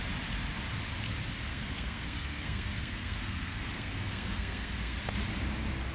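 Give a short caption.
Steady outdoor background noise, mostly a low rumble.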